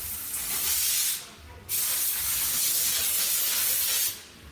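A loud, even hiss in two stretches: the first dies away about one and a half seconds in, the second starts about two seconds in and stops sharply near the end.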